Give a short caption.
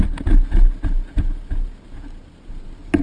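Footsteps and gear knocking, heard through a GoPro's waterproof housing, as the wearer moves through grass.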